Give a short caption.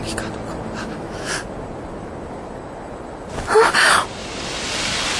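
Breathy gasps from a voice.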